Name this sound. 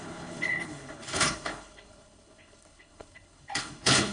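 microwave oven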